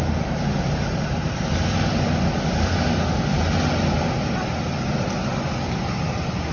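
Ford Expedition SUV's engine running at low speed, a steady low hum with a faint haze of noise over it.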